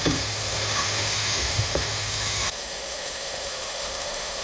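Onion and tomato masala sizzling in oil in a nonstick pot, with a few light knocks of a spatula stirring it. The sizzle drops suddenly a little past halfway and carries on more quietly.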